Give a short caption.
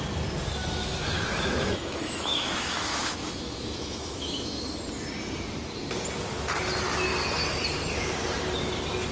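Woodland ambience: wild birds chirping and calling here and there over a low, steady background rumble.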